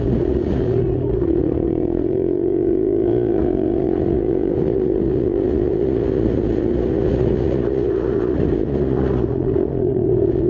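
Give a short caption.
Motocross dirt bike engine running hard at high revs, a loud, steady drone whose pitch rises and dips only slightly, with a rough rumbling wind noise on the helmet-mounted microphone underneath.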